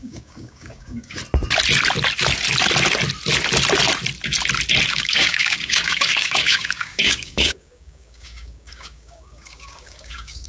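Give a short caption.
Hands swishing and rubbing chopped greens in a metal basin of water.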